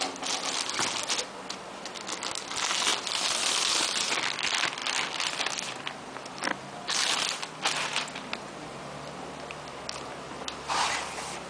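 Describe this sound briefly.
Plastic packaging on a keyboard box crinkling and tearing as it is handled and unwrapped.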